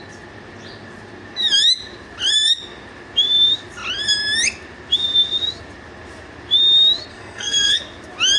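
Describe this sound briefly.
Young green parakeet giving a string of short rising whistles, about a dozen in all, some sliding sharply upward and a few coming in quick pairs.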